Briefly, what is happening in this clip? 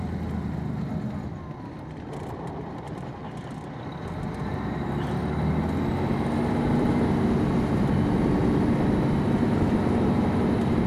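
Turbocharged Detroit Diesel Series 60 inline-six of an MCI D4500 coach heard from on board, pulling hard as the bus accelerates, with a rising turbo whistle over the engine.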